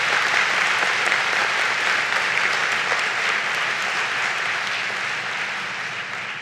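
A large seated audience applauding steadily, dying away near the end.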